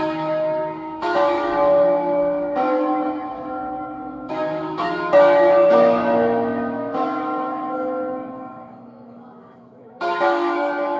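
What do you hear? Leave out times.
A ring of five hand-rung church bells in B-flat, cast in 1859 by Felice Bizzozero, swinging full circle in a distesa, each clapper strike ringing out and overlapping the next. The strikes come irregularly, several in quick succession.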